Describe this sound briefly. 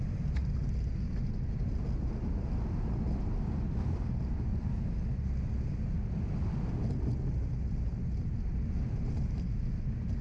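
DN iceboat sailing fast over ice: a loud, steady low rumble from its steel runners running on the ice, mixed with wind buffeting the microphone.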